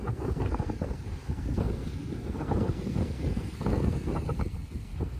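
Strong wind buffeting the microphone in gusts, over the rush of water and waves around a small sailboat under way.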